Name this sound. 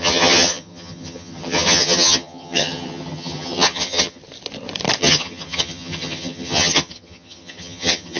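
wrapping paper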